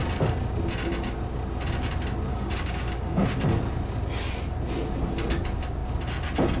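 HB-E300 hybrid railcar heard from the driver's cab, rolling through station pointwork with a steady low running rumble; its wheels clunk over rail joints and points in pairs, three times.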